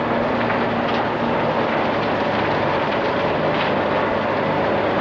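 Steady din of running engines, with a few faint crackles through it.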